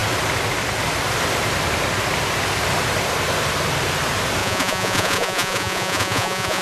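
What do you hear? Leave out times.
Water rushing through a sluice gate in a steady, even rush.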